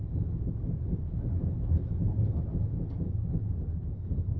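MAN GTW 72 suspension-railway car of the Wuppertal Schwebebahn running along its track, a steady low rumble with a few faint clicks.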